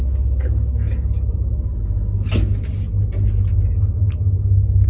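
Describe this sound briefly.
Old ZUD passenger elevator car travelling in its shaft: a steady low rumble from the car and its drive.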